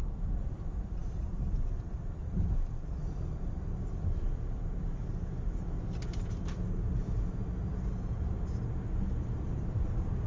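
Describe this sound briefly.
Interior noise of a 2019 Range Rover Sport SDV6 (3.0-litre V6 diesel) driving along at steady speed: a steady low engine and road rumble in the cabin.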